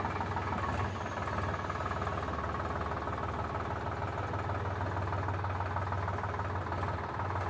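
The three-cylinder diesel engine of a Preet 3549 tractor runs steadily at low revs as the tractor is driven slowly forward and back.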